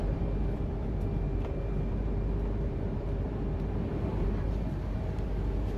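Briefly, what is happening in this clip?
Ride noise inside a Scania articulated bus on the move: a steady engine and driveline hum over a low rumble, its tones slowly drifting up and down in pitch. A few sharp clicks come through now and then.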